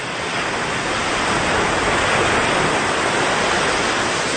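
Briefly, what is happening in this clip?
Ocean surf.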